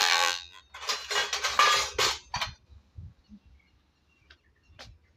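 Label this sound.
dishes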